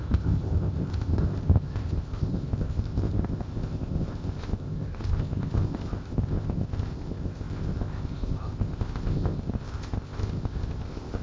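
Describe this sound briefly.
Mountain bike rolling down a dirt trail: wind rushing over the camera microphone, tyres rolling and the bike rattling and knocking over bumps.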